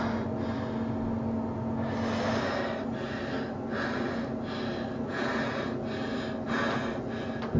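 A young woman sobbing, with short gasping breaths about two a second. A low steady hum stops about two seconds in, and a short thump sounds about seven and a half seconds in.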